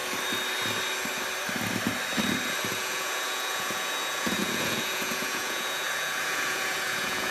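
Electric hand mixer running steadily with a thin high whine, its two wire beaters whipping egg whites to stiff peaks in a plastic tub, with uneven low knocking underneath.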